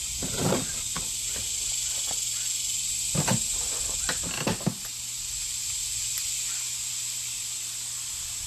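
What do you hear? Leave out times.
Tools being handled: scattered knocks and clicks, about half a dozen.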